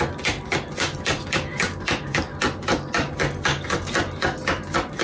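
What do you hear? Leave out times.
A deck of tarot cards being hand-shuffled.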